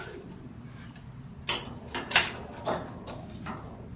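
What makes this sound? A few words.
sewing machine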